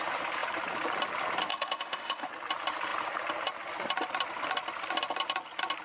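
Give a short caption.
1991 BMW R100GS Paris-Dakar's air-cooled flat-twin boxer engine running at low speed off-road, with constant rattling and frequent sharp clicks and knocks as the bike jolts over rough ground.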